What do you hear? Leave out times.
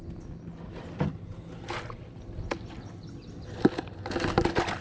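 Kayak being paddled: paddle strokes sloshing and dripping in the water, with irregular knocks against the hull and fabric rubbing over the microphone.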